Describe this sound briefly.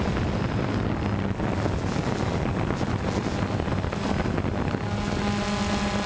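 Small quadcopter drone hovering and climbing, its propellers buzzing steadily with wind rushing across the onboard camera's microphone.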